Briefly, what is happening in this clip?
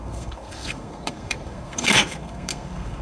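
Ridgid cordless impact driver driving a screw through a wooden board into a block wall.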